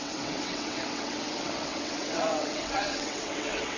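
Steady machine hum with one constant low tone running under the talk, as from running equipment or ventilation in a large hall.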